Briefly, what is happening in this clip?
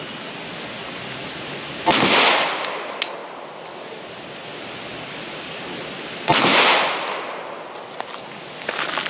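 A shot timer's start beep.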